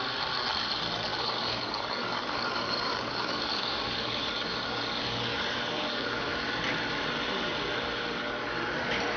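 Countertop bar blender running steadily, blending a scoop of ice with vanilla ice cream and liqueurs into a frozen drink.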